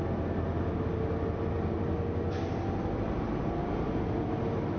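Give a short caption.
Cabin sound of a 2001 Nova Bus RTS under way: its Detroit Diesel Series 50 inline-four diesel runs with its note rising and falling with speed over a steady road rumble.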